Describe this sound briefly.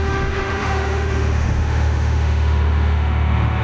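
Fishing trawler's engine running with a steady low drone and a thinner hum above it that fades in and out.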